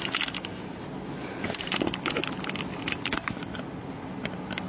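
Handling noise as a camera is set up and a plastic washing-machine tub is shifted: scattered irregular clicks, taps and small knocks. A cluster comes about two seconds in, the loudest knock about three seconds in, and fainter taps near the end.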